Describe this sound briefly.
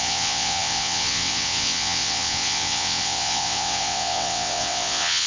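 Plasma torch cutting a steel section: a steady, loud hiss with a faint whistling tone underneath.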